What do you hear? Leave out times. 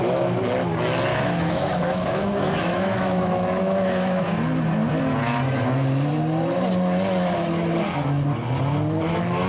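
Several stock-car engines racing on a dirt track, overlapping and each rising and falling in pitch as the drivers work the throttle through the turns.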